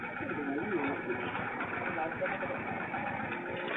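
Motorcycle engine idling, heard through a CCTV camera's narrow-band microphone, with people talking over it.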